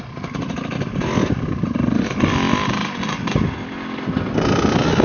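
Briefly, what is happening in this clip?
Honda CR250 single-cylinder two-stroke motocross engine ridden hard, revving up and down again and again with its pitch rising and falling. The throttle shuts off briefly a few times before the engine revs up again.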